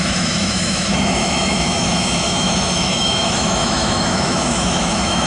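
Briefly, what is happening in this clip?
Pilatus PC-24's twin Pratt & Whitney Canada PW306B turbofans whining at taxi power.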